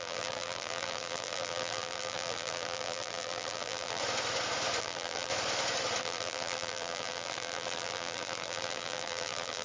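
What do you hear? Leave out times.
Engine of a small crop-cutting reaper running steadily at working speed.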